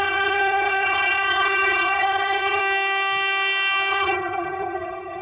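Horn of electric locomotive 594 015, running light, sounding one long steady blast of about four seconds that starts abruptly and then fades away over a couple of seconds.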